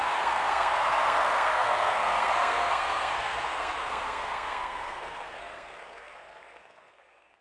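Crowd applause that starts suddenly at full level and fades out gradually over about eight seconds.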